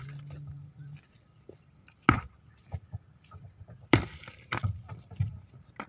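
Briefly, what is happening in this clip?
Sledgehammer blows on a large boulder as a stone labourer breaks it up.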